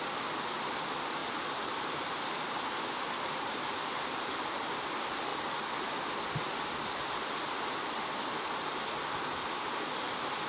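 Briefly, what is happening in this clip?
Steady hiss of water flowing in a concrete irrigation channel, with a constant high-pitched band over it and no change throughout.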